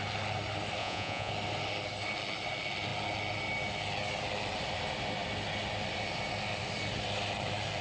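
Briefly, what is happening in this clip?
Two RAF Puma helicopters running on the ground: a steady high turbine whine over a constant low rotor and engine hum.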